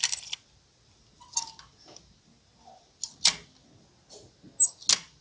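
Clear plastic clothes hangers clicking and sliding on a metal rack rail as garments are pushed aside one by one. There are four short clattering bursts, the loudest about three and a half seconds in.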